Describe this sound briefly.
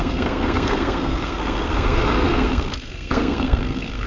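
Mountain bike rolling fast down a dirt singletrack: tyre rumble on the dirt and steady wind rush over the mic.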